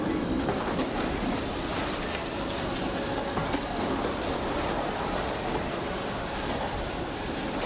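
Daewoo 255 LC-V tracked excavator's diesel engine running as its bucket tears into a building, with a steady clatter and scattered knocks of falling rubble and sheet metal.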